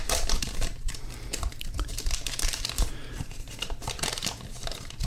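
Plastic wrapper of a 2023 Panini Select football card value pack being torn open and crinkled by hand: a run of irregular crackles and rips, loudest about half a second in.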